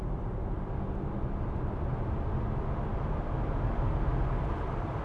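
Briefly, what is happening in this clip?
Inside the cabin of an Alpina B7 on the move: the freshly rebuilt supercharged V8 pulls away and accelerates.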